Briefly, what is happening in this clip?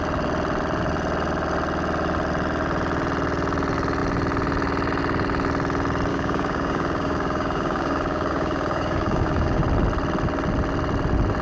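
Wooden motorboat's engine running steadily with the boat under way, a constant even drone.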